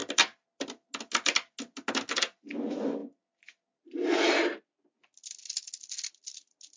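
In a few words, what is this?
magnetic balls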